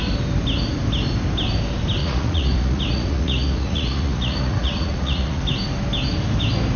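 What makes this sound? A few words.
animal call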